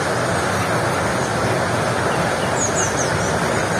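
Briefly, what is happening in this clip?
Steady outdoor rushing background noise.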